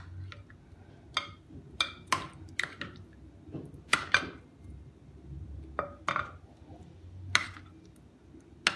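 Metal fork clinking against a glass mixing bowl while chicken drumsticks are turned in a thick marinade: about a dozen sharp, irregular clinks.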